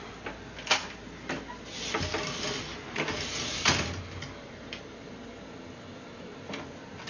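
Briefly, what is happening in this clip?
Sharp metallic clicks and clunks of a train restroom's door handle and lock being worked, a handful of separate knocks.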